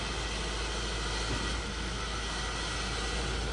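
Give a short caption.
Kubota SVL90-2 tracked loader's 92 hp diesel engine running steadily while the loader arms are worked.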